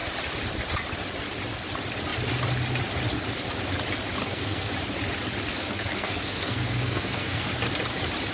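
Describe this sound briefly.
Heavy, wind-driven rain of a severe thunderstorm with straight-line winds: a dense, steady hiss of rain on the ground, roof and trees.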